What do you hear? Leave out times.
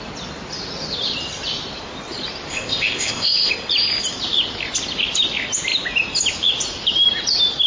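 Several songbirds singing at once in spring.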